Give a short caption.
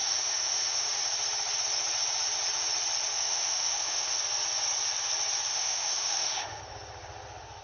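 Sawmill band saw running, with a loud, steady high hiss of the blade in the wood.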